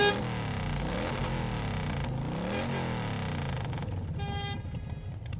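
Vehicle horns honking over the steady noise of road traffic: a horn blast at the very start, another about four seconds in, and a quick run of short toots near the end.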